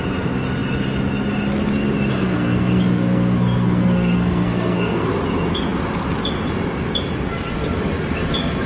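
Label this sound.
freight train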